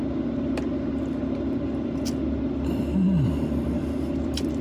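Steady hum of a parked BMW idling, heard inside the cabin. About three seconds in there is a short vocal sound that falls in pitch, and a few faint clicks.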